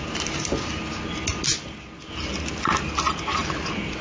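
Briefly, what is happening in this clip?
Scattered small metal clicks and clinks as a brass lock cylinder and its key are handled.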